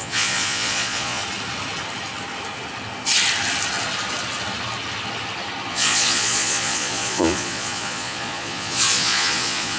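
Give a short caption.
Tala pitha (palm-fruit fritter) batter deep-frying in hot refined oil.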